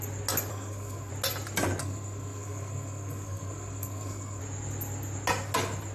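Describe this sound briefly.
A metal spoon clinking and scraping against a steel kadai in short scattered knocks as fried poori pieces are tossed in gravy, over a steady high-pitched whine and a low hum.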